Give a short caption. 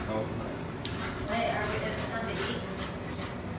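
Kitchen scissors snipping butcher's string off a roast beef loin: a series of short, sharp snips, with the aluminium foil under the meat crinkling.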